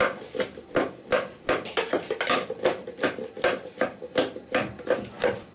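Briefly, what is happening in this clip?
Wooden pestle pounding tomatoes and chopped greens in a mortar.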